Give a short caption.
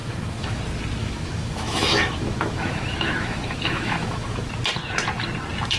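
Close-miked chewing of a ranch-covered fried chicken sandwich.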